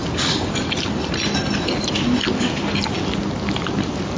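A person eating close to the microphone: chewing, with a spoon and fork making irregular small clicks and scrapes against a plate.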